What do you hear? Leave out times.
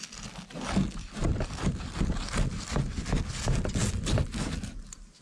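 A knife sawing through a toasted sandwich on a plastic chopping board: repeated crunching strokes through the toast.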